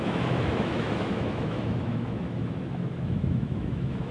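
Sea waves washing onto the beach, with wind buffeting the microphone in a steady low rumble.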